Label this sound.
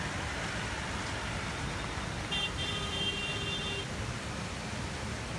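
jeep engine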